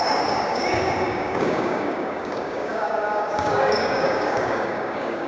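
Futsal game in a reverberant sports hall: players shouting and calling to each other, the ball being kicked and bouncing on the court floor, and short high squeaks of shoes on the polished floor, twice.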